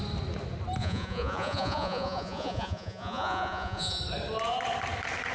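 Basketball being dribbled on a wooden court floor during play, with players' voices calling out in a large hall and a run of quick sharp ticks near the end.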